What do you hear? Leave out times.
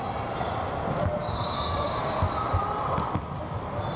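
Volleyballs being spiked and slapping the hardwood gym floor during a hitting warm-up.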